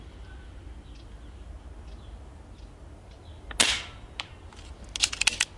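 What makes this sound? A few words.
air rifle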